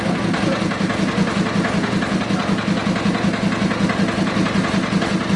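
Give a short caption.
Old stationary engine running steadily with an even, rapid beat.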